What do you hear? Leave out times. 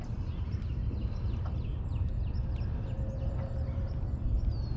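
Small songbirds chirping and calling here and there.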